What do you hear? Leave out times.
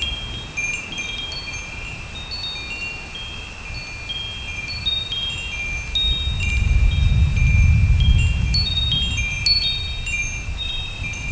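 Wind chimes ringing continuously, their struck tones overlapping.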